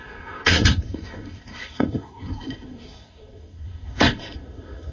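A few sharp knocks: a quick double knock just under a second in, a single one about two seconds in, and the loudest one, a hard crack, about four seconds in.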